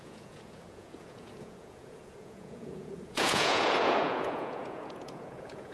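A single shot from a 16-inch-barrel 5.56 rifle firing a 62-grain green tip round, about three seconds in. The sharp report echoes and dies away over about two seconds.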